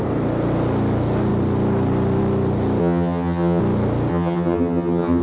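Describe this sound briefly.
BMW straight-six engine running at steady raised revs through the AC Schnitzer ACL2's prototype exhaust system, with a loud, deep exhaust note.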